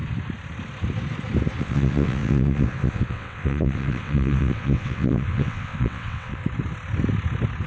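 Wind buffeting the microphone in uneven gusts, over the steady running of a distant John Deere 2120 tractor's diesel engine driving a PZ 165 rotary disc mower.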